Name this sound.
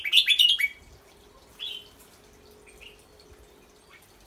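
bulbul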